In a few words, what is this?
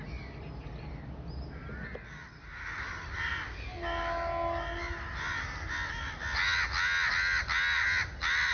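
crow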